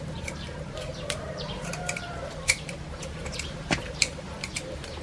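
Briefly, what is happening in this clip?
Chickens clucking softly, with scattered short sharp clicks over a low steady background hum.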